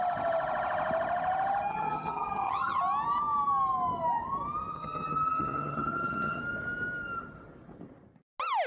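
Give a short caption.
Several fire truck sirens sound together, overlapping slow rising-and-falling wails.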